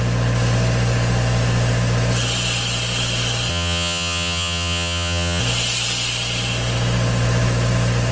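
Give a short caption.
Pneumatic (compressed-air-driven) explosion-proof vacuum unit running with a steady low drone.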